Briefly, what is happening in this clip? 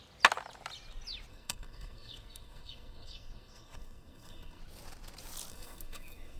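Gravel ballast crunching and rattling as gloved hands scrape and press it over cables.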